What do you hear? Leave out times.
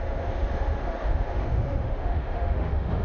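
Freight train hauled by an electric locomotive running past.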